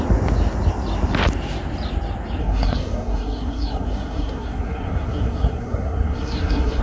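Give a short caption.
Small birds chirping repeatedly over a steady low outdoor rumble, with two sharp clicks.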